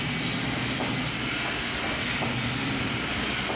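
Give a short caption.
A workshop machine running with a steady rushing hiss over a low hum.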